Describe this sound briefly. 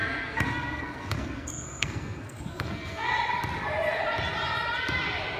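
A basketball bouncing on a gym floor as it is dribbled.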